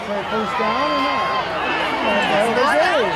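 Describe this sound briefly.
Spectators at a football game yelling and talking over one another, many voices at once with cheers and single shouts.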